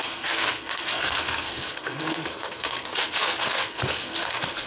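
A paper mailing envelope being torn open and handled: a run of tearing and crinkling rustles, strongest a little past three seconds in, with a sharp click at about four seconds.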